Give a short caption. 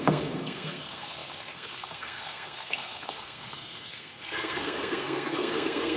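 Water running steadily into a dog-grooming tub as a wet dog is washed and rinsed, with small splashes.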